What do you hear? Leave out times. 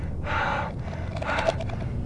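A man gasping for breath.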